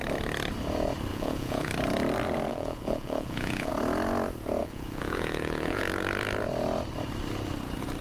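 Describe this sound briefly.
Dirt bike engine running hard along a rough trail, its pitch rising and falling again and again with throttle and gear changes.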